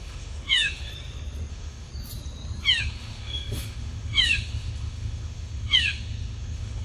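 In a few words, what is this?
bird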